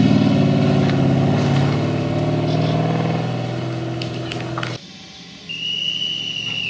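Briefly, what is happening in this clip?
Triumph TR7 V8 rally car's Rover V8 engine revving hard as it passes at speed, its pitch rising and falling.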